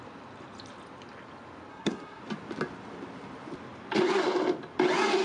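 Countertop blender switched on about four seconds in, blending chunks of watermelon and pumpkin with milk into juice. It runs for under a second, stops briefly, then starts again and runs steadily. Before it starts there is a sharp click and a few light knocks.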